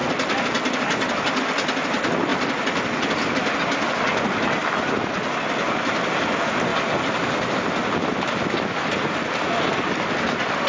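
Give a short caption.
Steam road locomotive 726 running along a gravel road: its machinery makes a steady, loud, fast clatter that stays even throughout.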